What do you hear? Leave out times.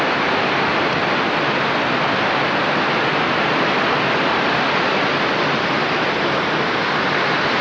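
Steady rushing noise inside a moving car's cabin: road and engine noise.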